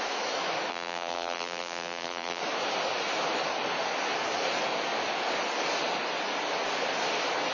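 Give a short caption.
Steady, even industrial background noise in a packaging plant.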